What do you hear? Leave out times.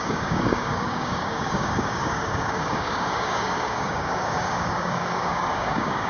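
Airbus A340-300's four CFM56 turbofan engines running at taxi power.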